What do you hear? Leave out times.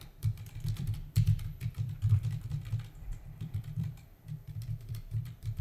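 Typing on a computer keyboard in irregular bursts of key clicks, with short pauses between them.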